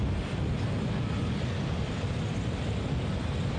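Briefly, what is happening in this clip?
Steady low rumble of wind on the microphone mixed with heavy machinery running at a distance, with a faint high whine coming and going.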